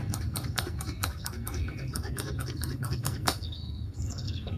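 Hand-pumped squirter can clicking rapidly, about five strokes a second, with faint high squeaks, as fluid is squirted into the engine. The clicking stops with one louder click about three seconds in, followed by a few short high chirps.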